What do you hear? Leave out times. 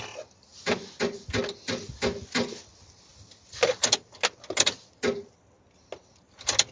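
Irregular clicks and rattles from handling the ignition key and controls in a truck cab while the engine does not start; no engine is running.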